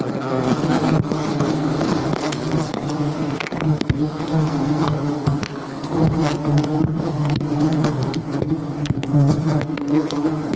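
A large wild colony of giant honeybees (Apis dorsata) swarming around their open comb: a dense, steady buzzing hum from many wings, with frequent short sharp ticks mixed in.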